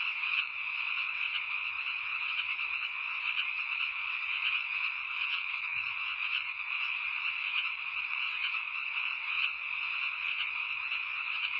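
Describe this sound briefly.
A chorus of many frogs calling together: a dense, steady trill of rapid pulses that never lets up.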